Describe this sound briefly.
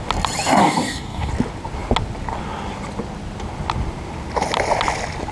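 Scattered sharp clicks and light knocks around a fishing boat during the fight with a hooked fish.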